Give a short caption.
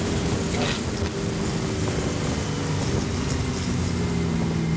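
Race car's GM 5.3-litre LS V8 engine running at speed on track.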